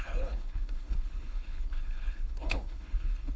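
Short exclamations from a man's voice, one under half a second in and an "oh" about two and a half seconds in, over a steady low rumble.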